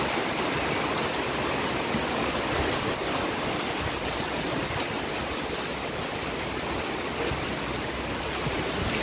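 Steady rushing wind noise on the microphone, even and unbroken.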